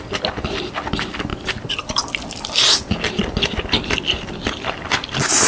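Close-up eating sounds of stir-fried rice noodles: wet chewing and mouth clicks, with short slurps of noodle strands at the start and about two and a half seconds in, and a longer, louder slurp near the end.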